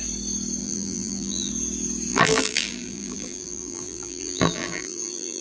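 Single shot from a wooden-stocked PCP air rifle: one sharp crack about two seconds in, followed about two seconds later by a fainter click.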